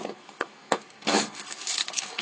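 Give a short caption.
Keys jangling on a ring as a key is worked in a doorknob lock: a run of irregular metallic clicks and jingles.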